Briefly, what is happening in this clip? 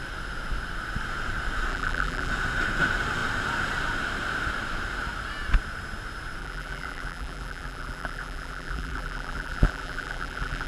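Pacific surf washing onto a sandy beach, a steady wash that swells gently, under a constant high buzz. A few light knocks come through.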